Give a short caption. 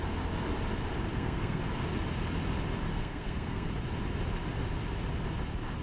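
Motorcycle riding at road speed: steady wind noise on the microphone over the running engine, with passing traffic.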